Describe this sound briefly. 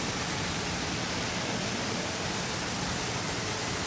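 Mark VII ChoiceWash XT automatic car wash running: a steady hiss of water spraying in the wash bay over a low machine hum.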